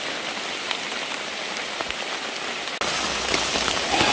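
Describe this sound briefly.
Steady rain falling on forest leaves and wet leaf litter, an even patter with scattered drips.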